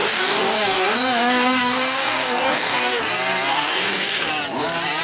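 Small two-stroke engines of 1/5-scale gas RC off-road race trucks revving up and easing off through the corners, their pitch rising and falling over and over.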